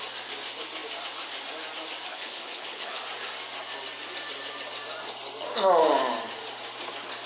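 Home exercise bike (ergometer) being pedalled, its flywheel giving a steady, even whirring hiss.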